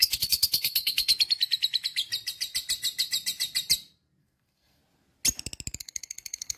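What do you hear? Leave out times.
Lovebird ngekek: a long, very rapid chattering trill of high notes, in three long bouts with short pauses between.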